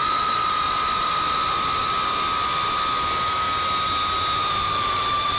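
A 3.5-inch FPV quadcopter's brushless motors and propellers whine at a high, nearly steady pitch that wavers slightly, over loud propeller and wind hiss on the drone's onboard camera microphone.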